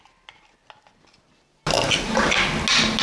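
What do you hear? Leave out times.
Spoon scraping thick ground coconut paste out of a metal mixer-grinder jar into a pressure cooker. It starts as faint scattered clicks.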